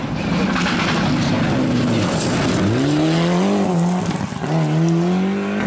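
Rally car on a gravel stage passing close, its tyres spraying gravel and stones as it slides by. The engine then revs up hard as it pulls away, the pitch climbing and dropping back twice at gear changes.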